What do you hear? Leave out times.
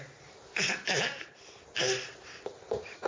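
Baby laughing and babbling in a string of short bursts.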